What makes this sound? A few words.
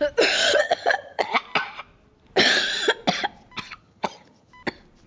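cough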